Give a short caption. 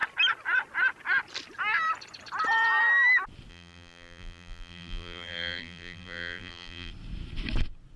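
A bird calling: a rapid series of about eight loud calls.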